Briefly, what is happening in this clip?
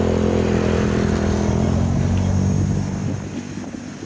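An engine running steadily.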